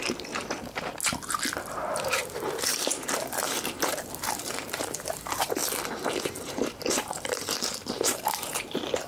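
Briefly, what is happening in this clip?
Close-miked eating sounds: a person chewing mouthfuls of mala tang, a dense run of small wet mouth clicks and smacks.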